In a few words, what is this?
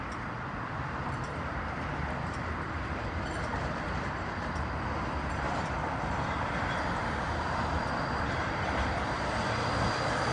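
tram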